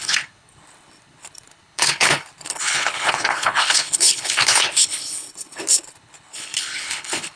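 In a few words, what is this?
scissors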